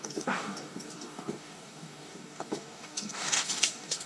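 Ice-fishing rod and line being handled: scattered small clicks and ticks, then denser crackling and rustling from about three seconds in.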